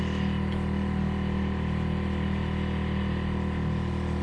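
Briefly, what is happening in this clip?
Steady machine hum.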